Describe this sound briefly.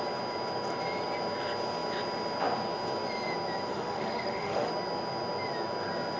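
Hot-air rework station blowing steadily onto the circuit board while a connector is reflowed: a constant airflow hiss with a faint steady high whine.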